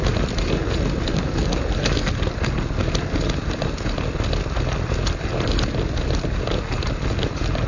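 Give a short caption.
O gauge model train rolling along its garden-railway track, heard from a camera riding on the train: a steady rumble of wheels on rail with many fine ticks.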